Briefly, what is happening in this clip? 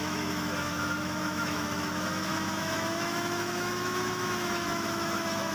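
Vehicle engine running steadily while driving, heard from inside the cab: a continuous low rumble with a slowly wavering drone.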